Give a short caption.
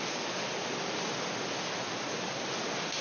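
Water rushing steadily through a mine drainage culvert, a constant even rush with no breaks.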